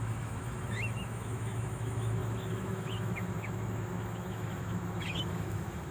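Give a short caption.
Javan mynas give scattered short, rising chirps.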